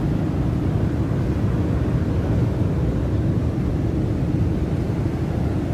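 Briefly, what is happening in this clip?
Steady roar of heavy ocean surf breaking against rocks.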